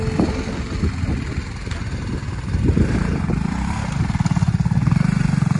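Motorcycle engine running, its low exhaust beat growing louder and steadier over the last couple of seconds.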